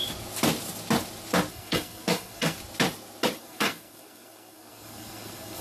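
Cardboard egg crate knocked about nine times against a container to shake Dubia roaches off it. The sharp knocks come about three a second and stop about three and a half seconds in.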